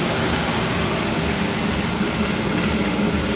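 Steady hiss and low hum of a kitchen gas stovetop, its burners lit under several simmering pots.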